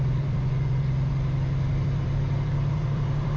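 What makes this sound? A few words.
truck engine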